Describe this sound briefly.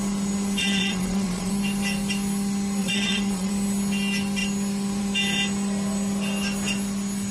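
CNC engraving and milling machine running, its spindle giving a steady hum while the cutter mills a metal workpiece.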